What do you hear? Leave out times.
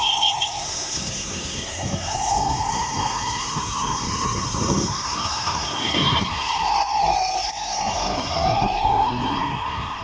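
Emergency vehicle sirens wailing in slow rising and falling sweeps, two of them overlapping out of step, over a steady hiss.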